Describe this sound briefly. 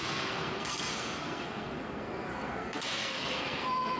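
Honor guard's rifle drill: four sharp cracks of rifles and boots striking the stone floor.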